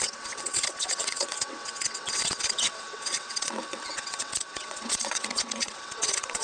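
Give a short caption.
Irregular clicks, knocks and gritty scrapes as a large stone step slab is shifted by hand on a board over steel pipe rollers on a tile floor, with a faint steady high hum underneath.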